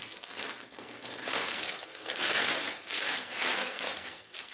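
Shiny gold plastic wrapping on a new motorcycle tyre crinkling and rustling in irregular bursts as hands pull and bunch it.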